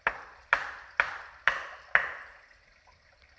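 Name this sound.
tool strikes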